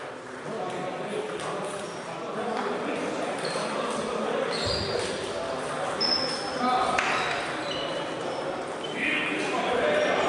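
Table tennis balls clicking off bats and tables in quick, irregular rallies at several tables at once, over a murmur of voices in an echoing sports hall.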